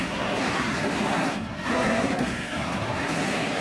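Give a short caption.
A slow freight train of open steel freight wagons rolling past, its wheels rumbling and clattering on the track with many short knocks.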